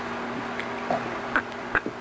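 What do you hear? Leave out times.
A few short knocks and scuffs from a hand and a cat tussling on carpet.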